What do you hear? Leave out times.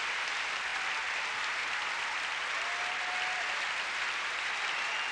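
Large concert-hall audience applauding, a steady dense clapping that holds at the same level throughout.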